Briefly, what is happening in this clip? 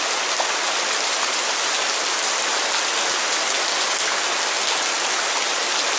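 Recorded rain ambience: steady rainfall, a continuous even hiss with a few louder drops now and then.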